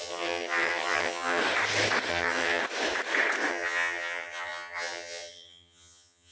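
A small group of people clapping, starting suddenly just after the start and dying away after about five seconds.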